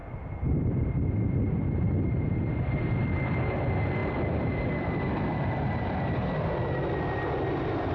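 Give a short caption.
Airbus A330-300 airliner's twin jet engines at takeoff thrust as it climbs out.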